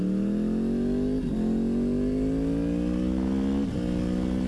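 2009 Yamaha R1's crossplane inline-four accelerating through the gears. The engine note climbs steadily, then drops at two upshifts, about one and a half seconds in and again near the end, over a low steady rush of wind and road noise.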